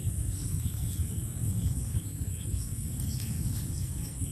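A steady, high-pitched chorus of insects such as crickets over a continuous low rumble, with a few faint bird chirps.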